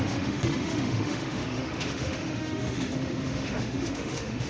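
Low murmur of a group of people talking in the background, with footsteps and a few sharp knocks as they file into a railroad car.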